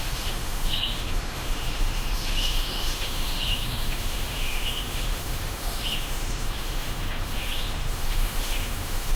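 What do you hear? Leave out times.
Countryside ambience: many short, high chirps from small birds keep coming at irregular intervals over a steady low background rumble.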